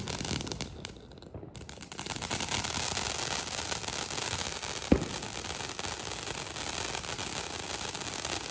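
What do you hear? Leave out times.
Ground fountain firework spraying sparks.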